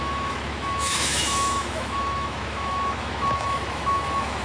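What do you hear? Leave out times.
Fire apparatus backup alarms beeping as heavy diesel fire trucks reverse, over the low rumble of their idling engines.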